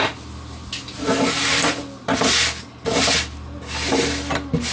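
Bench handling of a small-engine aluminium cylinder head: a sharp knock just after the start, then several short rubbing and rustling sounds as it is turned over and wiped.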